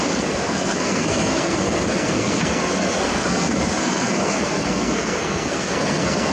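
Steady rushing coastal ambience of wind and sea. It cuts out for an instant near the end, then similar, slightly quieter rushing noise carries on.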